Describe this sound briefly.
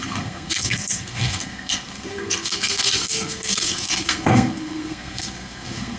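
Crispy fried chicken being pulled apart by hand and chewed, heard as scattered small crackles and clicks.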